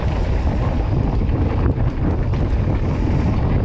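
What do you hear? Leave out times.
Wind buffeting the microphone of a mountain bike's on-board camera during a fast descent, over the rolling of knobby tyres on a dirt trail. Frequent small clicks and rattles come from the bike running over the rough ground.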